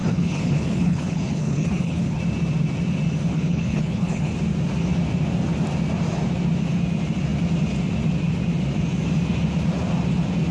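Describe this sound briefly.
Taiwan High Speed Rail 700T bullet train running at speed, heard inside the passenger cabin: a loud, steady low rumble with a faint steady high whine above it.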